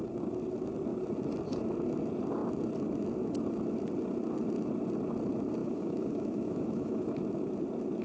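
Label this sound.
bicycle riding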